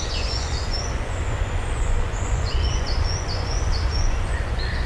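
Woodland birdsong: small birds giving repeated short, high chirps and whistles over a steady low rumble, with one short thump at the very end.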